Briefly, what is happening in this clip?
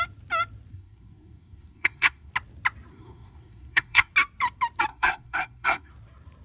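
Wild turkey hen yelping.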